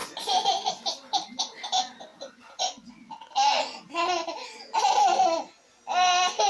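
A young girl laughing: a run of short, quick giggles, then from about halfway louder, longer high-pitched peals of laughter.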